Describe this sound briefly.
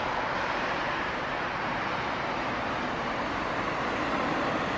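Airliner jet engines on the runway.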